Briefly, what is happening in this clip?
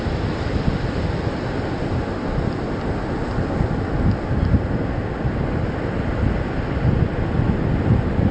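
Ocean surf breaking and washing up the beach, a continuous rushing hiss, with wind buffeting the microphone.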